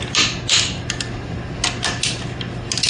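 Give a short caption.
A 3/8-inch-drive torque wrench ratcheting, with its socket clinking onto the flywheel bolts as they are snugged to a first pass of 15 ft-lb. The sound is irregular sharp metallic clicks, some single and some in quick clusters.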